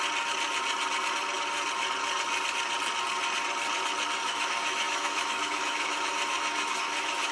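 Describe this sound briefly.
80 kg electric winch running with a steady whine.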